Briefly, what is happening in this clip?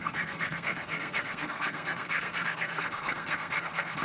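Steel chisel bevel being honed on a whetstone.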